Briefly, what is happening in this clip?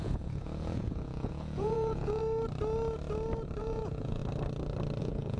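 Dirt bike engines running and revving unevenly as the bikes are worked up a steep dirt climb.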